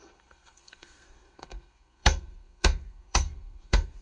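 A hammer striking the metal damper rod assembly of a bicycle suspension fork: a soft knock, then four sharp taps about half a second apart in the second half.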